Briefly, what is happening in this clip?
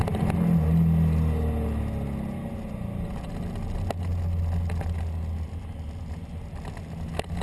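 A police motorcycle's engine heard on board while riding a tight, twisting track.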